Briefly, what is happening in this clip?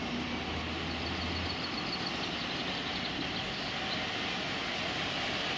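A miniature railway train running on the track out of sight, coming closer and getting steadily louder.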